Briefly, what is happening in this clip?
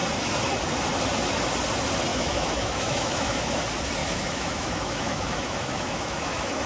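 Sea surf breaking and washing over rocks and sand: a steady rush of broken waves and foam that swells louder a few times as bigger waves come in.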